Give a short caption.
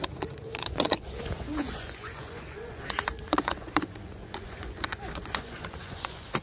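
Snowboard binding straps being fastened: scattered sharp ratchet clicks amid rustling of snow clothing and handling noise on the phone's microphone.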